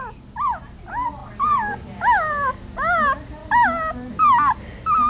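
Four-day-old German Shepherd puppy whimpering in a string of about ten short, high-pitched squeaky cries, roughly two a second, each bending down in pitch.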